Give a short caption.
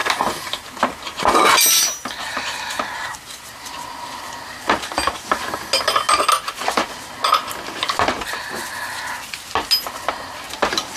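Irregular metallic clinks and scrapes from an oil-burner fuel pump and the tool worked against it while the pump is wiped clean with a rag.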